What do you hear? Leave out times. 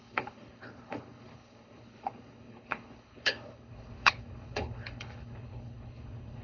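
Scattered metallic clicks and taps of a hand tool working on a Jeep Patriot's front brake caliper, some in close pairs.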